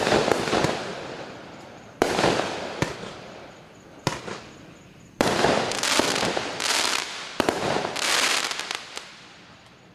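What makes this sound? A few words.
firework cake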